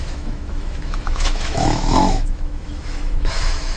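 A woman snoring in her sleep, the loudest snore about halfway through, over a steady low hum.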